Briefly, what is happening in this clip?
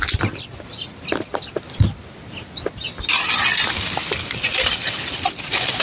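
Dry fallen leaves and twigs rustling and crackling as they are brushed and handled, with scattered sharp clicks.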